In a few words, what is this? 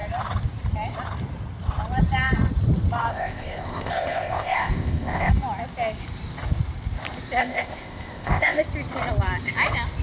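horse hooves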